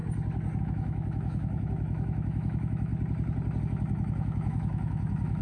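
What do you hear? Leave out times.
A vehicle engine running steadily at an even speed, a continuous low drone.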